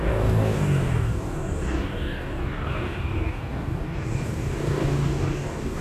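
Street traffic going by: a small motorbike engine whose pitch falls over the first second and a half, then a steady traffic hum.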